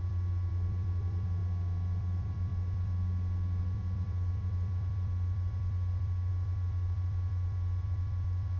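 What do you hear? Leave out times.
Steady low electrical hum with faint steady high-pitched tones above it.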